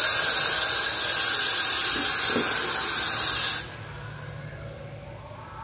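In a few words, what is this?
hairspray can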